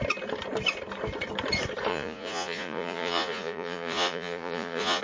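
Ruston & Hornsby AP 6 hp single-cylinder stationary engine running, with a steady hum under a clattering of its valve gear and mechanism.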